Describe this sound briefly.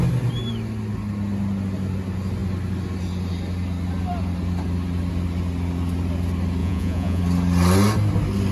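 UAZ off-roader's engine revving hard as the vehicle sits bogged in deep mud, the pitch climbing and falling back several times.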